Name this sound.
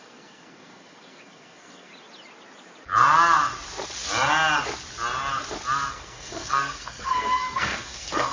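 rhinoceros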